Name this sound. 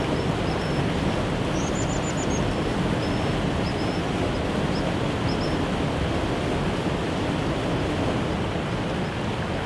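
waterfall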